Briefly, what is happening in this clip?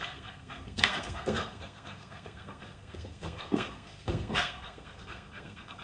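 Small dog panting hard, tired out from play, with several sharp knocks at irregular intervals, some in quick pairs, as it jumps and bats at a balloon.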